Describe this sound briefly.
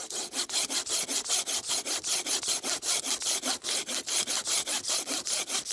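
A hand saw cutting through a thin green branch in steady, even back-and-forth strokes.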